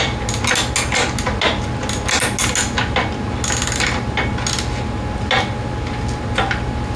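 Irregular light metal clicks and ticks as the bolts of a wheelchair brake clamp are turned and snugged against the frame, with a short scrape about three and a half seconds in.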